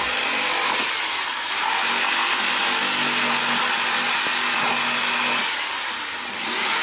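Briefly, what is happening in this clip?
Ryobi corded jigsaw cutting through a plastic ice chest lid.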